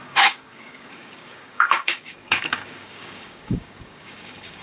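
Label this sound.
aerosol spray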